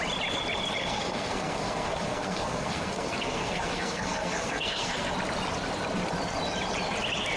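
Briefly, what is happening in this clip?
The Kükü river flowing steadily over its bed, with short high chirps coming and going above the rush of water.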